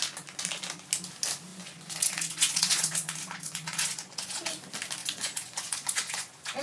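A crinkly blind-bag wrapper crackling in a child's hands as it is torn open and handled, with many irregular small crackles throughout.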